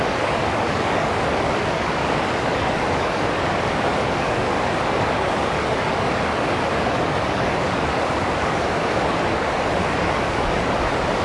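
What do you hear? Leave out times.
River water rushing and splashing over a small rocky cascade into rapids, a steady, unbroken rushing noise.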